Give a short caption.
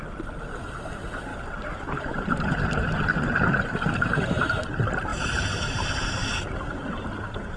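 Scuba regulator breathing underwater.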